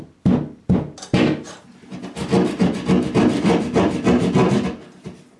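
Drywall jab saw going into gypsum board: a few separate sharp hits as the blade is driven in at the corner of the cut, the palm striking the handle, then quick, short rasping saw strokes through the sheetrock, with a brief pause near the end.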